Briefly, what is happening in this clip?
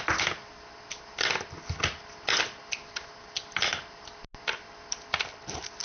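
Plastic Lego pieces clicking and clattering as they are handled and set down on a tabletop: irregular light knocks, some in quick clusters.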